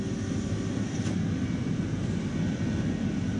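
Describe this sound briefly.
Engines of harbour dredging plant running: a steady low rumble.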